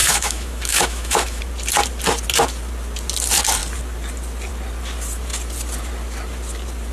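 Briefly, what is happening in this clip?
A knife chopping green vegetable strips on a wooden cutting board: irregular runs of sharp knocks, over a steady low hum.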